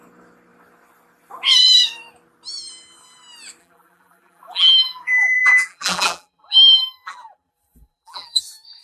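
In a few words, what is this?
kitten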